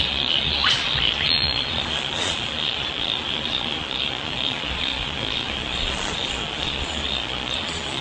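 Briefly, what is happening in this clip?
A steady insect chorus.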